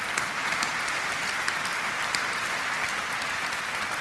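Seated audience applauding, a steady dense patter of many hands clapping.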